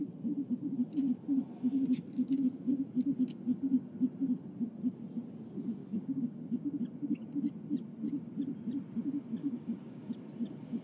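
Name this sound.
owl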